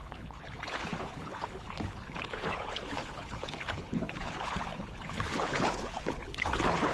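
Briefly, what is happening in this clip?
Water sloshing and splashing against the hull of a small wooden fishing boat in irregular surges, with wind noise on the microphone.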